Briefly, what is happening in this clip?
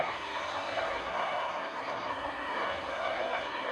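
Avro Vulcan XH558's four Rolls-Royce Olympus jet engines running on the runway.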